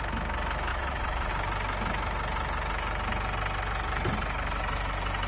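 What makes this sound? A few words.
forklift engine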